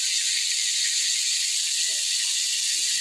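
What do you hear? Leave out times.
Whole chicken deep-frying in hot oil in a small pot: a steady, loud sizzle of bubbling oil.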